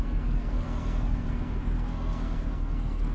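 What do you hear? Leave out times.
A 2020 Lotus Evora GT's supercharged V6 running, heard from inside the cabin with tyre and road noise.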